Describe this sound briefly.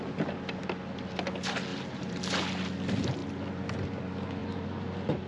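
A small boat motor running with a steady hum as the fishing kayak moves over the water.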